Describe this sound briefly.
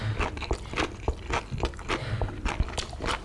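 Close-miked chewing of octopus and crunchy yellow pickled radish.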